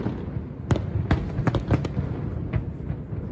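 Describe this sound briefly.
Aerial firework shells bursting one after another: many sharp bangs over a continuous dense crackle and rumble.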